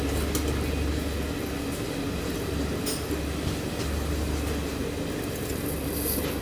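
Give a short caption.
Moving passenger train heard from beside the coaches: the steady low rumble of the running gear on the track.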